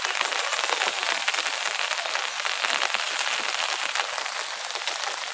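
Steady rain falling: an even hiss packed with many small drop ticks.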